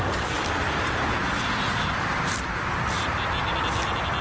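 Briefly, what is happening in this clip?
Footsteps and rustling through tall grass and reeds over a steady hiss.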